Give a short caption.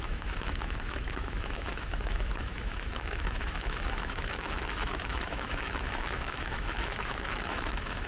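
Steady rain falling, a continuous hiss dotted with many sharper individual drop taps, over a low rumble.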